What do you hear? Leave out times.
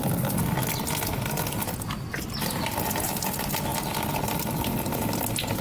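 Engine coolant pouring in a steady stream from the opened coolant drain bolt of a 2006 Yamaha YFZ450's engine.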